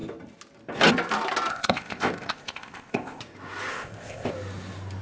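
Hand work on the underside of a car: a run of sharp clicks and knocks, metal on metal, with a low steady hum coming in about halfway.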